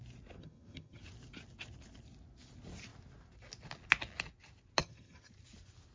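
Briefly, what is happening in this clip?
Small irregular clicks and taps of little plastic parts and tools being handled on a work table.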